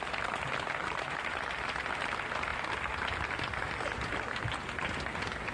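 Large audience applauding steadily with dense clapping.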